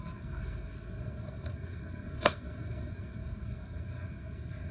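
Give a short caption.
Small clicks of LG G5 phone parts being handled and pressed together while the cover is fitted.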